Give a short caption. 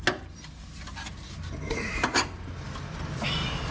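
Metal clinks and scraping as a greased suspension bolt is lined up and wiggled into the lower arm mount of a coilover.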